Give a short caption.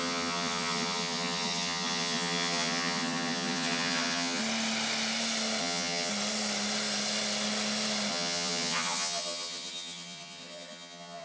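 John Deere Pro Stock pulling tractor's turbocharged diesel engine at full power dragging the weight sled.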